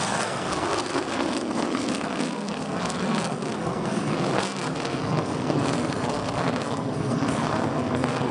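F-22 Raptor's twin Pratt & Whitney F119 turbofan engines producing loud, steady jet noise as the fighter climbs steeply and maneuvers overhead.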